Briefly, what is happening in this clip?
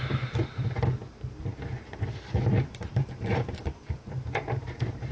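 Plastic action figures handled and set upright on a tabletop: scattered light clicks and taps of plastic on plastic and on the table.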